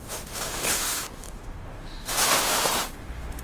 Shoes dragging on gravel OWI
shoes dragging on gravel
dragging, gravel, shoes